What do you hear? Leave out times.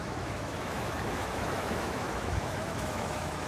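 Steady outdoor ambience on a seafront promenade: an even, constant wash of noise with no distinct events.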